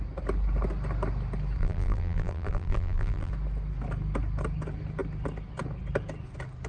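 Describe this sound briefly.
Chickens pecking feed from a plastic feeder pan: rapid, irregular beak taps and clicks, many at once.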